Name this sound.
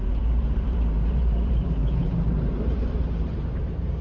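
vehicle engine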